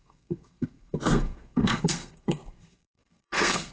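Cardboard box flaps being opened by hand and a mini helmet in a plastic display case drawn out: a series of faint short scuffs and rustles, with a longer sliding rustle near the end.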